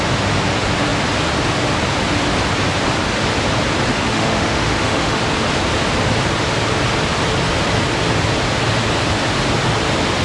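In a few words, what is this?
rushing water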